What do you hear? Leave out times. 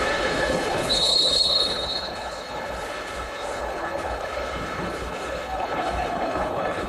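Basketball hall ambience.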